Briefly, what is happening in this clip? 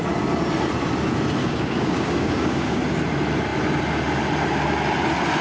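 Passenger coaches of a State Railway of Thailand special express train rolling past, steel wheels clattering over the rail joints in a steady rumble that swells into a heavier clatter at intervals.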